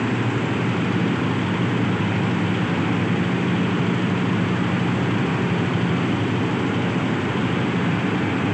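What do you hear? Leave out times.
Compost chopper running steadily as it shreds compost.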